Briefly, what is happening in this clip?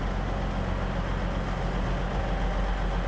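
Heavy diesel machinery running steadily: the Rotochopper B66 grinder working, with the CAT 320E excavator feeding it, making a deep, even engine drone. A few sharp cracks of wood break through now and then.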